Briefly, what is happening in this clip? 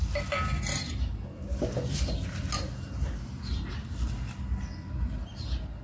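Stainless-steel plate and mixer-grinder jar clinking and scraping in short, scattered knocks as coriander and mint leaves are tipped and pressed into the jar by hand, with the leaves rustling. A steady low hum runs underneath.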